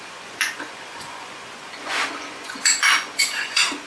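Metal spoon clinking and scraping against a small ceramic bowl as stew is scooped up: a few light clicks, several close together near the end.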